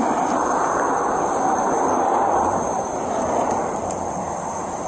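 Steady high-pitched chorus of night insects, with a soft rushing noise that swells and fades about halfway through.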